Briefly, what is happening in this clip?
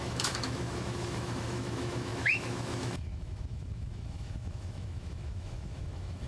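Steady low hum of the Freedom Star's engines.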